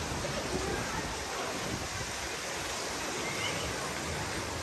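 Steady rush of water running down water slides and splashing out of their ends into the pool. A brief low thump right at the start, and faint distant voices.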